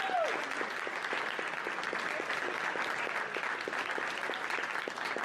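Crowd applauding with dense, steady clapping, and one voice holding a cheer in the first moment.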